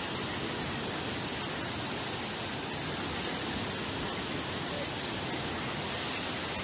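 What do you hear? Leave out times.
Muddy floodwater rushing through a street, a steady heavy rush of water.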